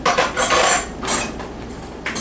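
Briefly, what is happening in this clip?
Metal cutlery clinking and scraping against a dish while someone eats, in several separate sudden clatters.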